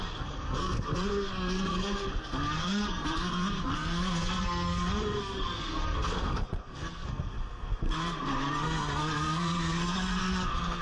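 Motocross dirt bike engine heard up close from the bike itself, revving hard with its pitch rising and falling again and again as the throttle opens and closes through the track, with a brief drop about six seconds in. Steady wind and dirt noise lies under the engine.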